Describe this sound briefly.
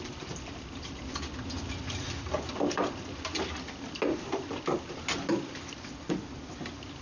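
Baby raccoons feeding on cookies: soft pattering and sloshing as one paws in a bucket of water.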